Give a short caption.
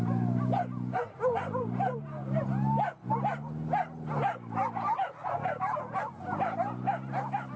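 A pack of leashed boar-hunting dogs yipping and whining continuously in quick, high yelps.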